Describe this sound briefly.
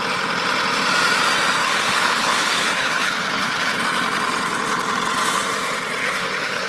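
A 3D-printed radio-controlled model tank running as it drives over grass, a steady engine-like mechanical drone that grows louder as the tank comes closer.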